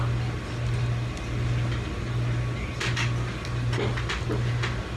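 Steamed blue crab claw shell being cracked and picked apart by hand: a few sharp cracks and clicks, about three and four seconds in, over a steady low hum.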